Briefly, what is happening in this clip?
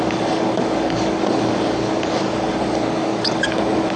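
Light scattered clicks and taps of a pen stylus on a drawing screen as a circuit diagram is sketched.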